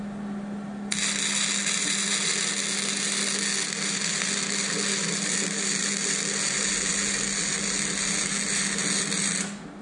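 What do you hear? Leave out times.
Wire-feed welding arc, a steady loud crackle.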